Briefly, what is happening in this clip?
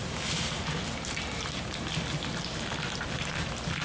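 Gloved hands pressing and folding salted napa cabbage leaves around a wet, chili-seasoned radish filling: irregular soft squelches and crinkles of leaves and glove.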